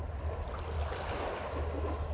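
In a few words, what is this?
waves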